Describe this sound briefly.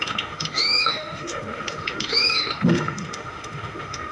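Anchovies deep-frying in hot oil, a steady sizzling and bubbling.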